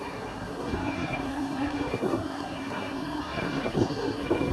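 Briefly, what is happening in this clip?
Hidromek 102B backhoe loader's diesel engine working under load as it moves earth.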